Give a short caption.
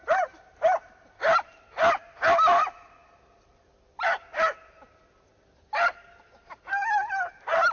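Beagle-harrier hounds giving tongue.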